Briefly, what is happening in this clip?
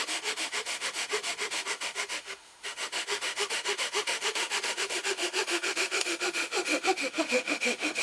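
Small hand saw cutting through a dead oak branch with fast, even strokes.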